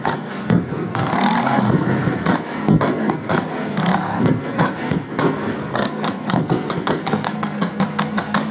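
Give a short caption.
Vintage pickup truck's engine revving up and down with rapid crackling exhaust pops.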